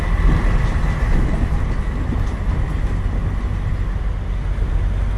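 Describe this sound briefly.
Mitsubishi Fuso (MBM) KL-MP37JK city bus under way, heard from inside the cabin: a deep, steady diesel engine and road rumble.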